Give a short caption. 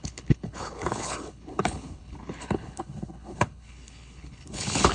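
Handling noise as things are rummaged and moved: rustling of a bag or cloth with scattered clicks and light knocks of wooden pieces and beads.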